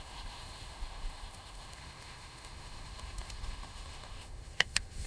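Lew's Custom Pro Speed Spool baitcasting reel with a 6.8:1 gear ratio, cranked fast to retrieve the lure: soft, steady reel noise over a low rumble, with two sharp clicks about five seconds in.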